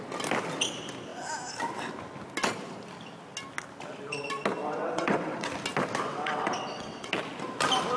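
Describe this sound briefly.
Badminton rackets striking shuttlecocks in a feeding drill.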